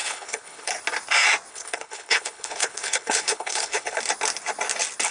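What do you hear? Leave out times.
Hand-cranked canning seamer rolling tin lids shut onto glass jars: a rapid, continuous scraping and clicking as the roller is worked round each lid, with a few louder clunks along the way.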